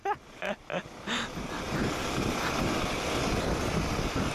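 Motorcycle being ridden: engine running and road noise, swelling into a dense, steady rush about one and a half seconds in.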